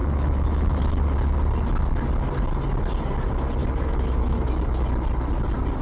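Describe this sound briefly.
Car engine and road noise inside the cabin, picked up by a dashcam's microphone while driving, loud and steady.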